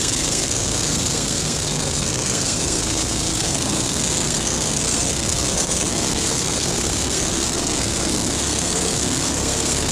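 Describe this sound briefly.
Rental go-kart engine running at speed, heard from an onboard camera: loud and steady.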